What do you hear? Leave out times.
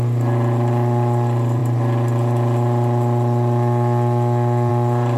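A subwoofer playing a steady low tone for a cymatics water test.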